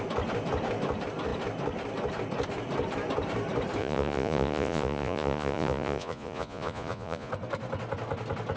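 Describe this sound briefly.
1935 Lanz Eilbulldog L9531's single-cylinder two-stroke hot-bulb engine running with a steady, rapid beat.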